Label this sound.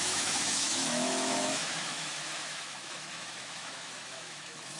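jeep engine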